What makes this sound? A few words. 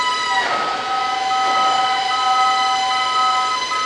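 reversing alarm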